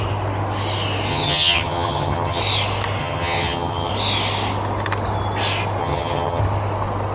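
Birds chirping: a string of short, high calls about once a second, the loudest about one and a half seconds in, over a steady low hum.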